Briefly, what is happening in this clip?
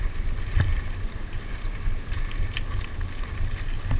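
Mountain bike ridden along a dirt woodland trail: a steady low rumble with wind on the microphone. Occasional knocks and rattles come as the bike goes over bumps.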